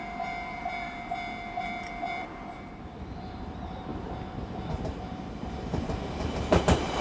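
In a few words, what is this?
railway crossing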